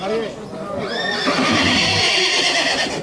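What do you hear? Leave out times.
A horse whinnying.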